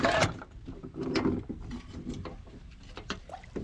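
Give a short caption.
Fishing reel and tackle being worked in an aluminium boat.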